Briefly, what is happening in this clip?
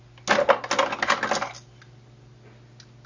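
Small metal rotor-head parts of a model helicopter (blade grip, bearings, hex driver) clinking and rattling as they are handled.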